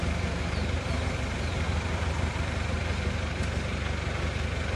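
Steady low rumble of street traffic, with no clear single event.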